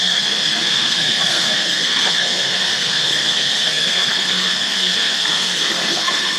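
Steady high-pitched insect chorus, an unbroken shrill drone at an even level with no pauses.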